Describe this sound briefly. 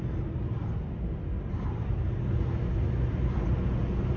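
Kenworth T680 semi-truck driving, heard from inside the cab: a steady low engine drone under road noise.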